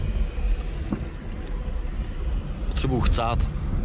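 Car driving on a paved road, heard from inside the cabin: a steady low rumble of engine and tyres.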